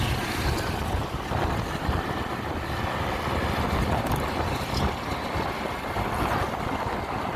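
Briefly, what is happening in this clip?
Motorcycle engine heard from the rider's seat, with wind and road noise.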